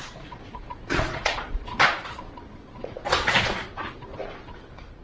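Irregular short scuffing and crunching noises, typical of footsteps and movement on a rubble-strewn floor. The loudest come about two and three and a half seconds in. A faint short high beep sounds now and then.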